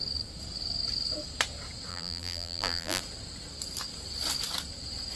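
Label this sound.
insect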